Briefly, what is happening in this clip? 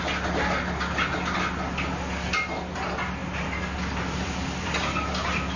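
Commercial kitchen wok station: a steady low hum from the gas wok burners and extraction hoods, under a continual clatter of metal utensils knocking and scraping against a wok.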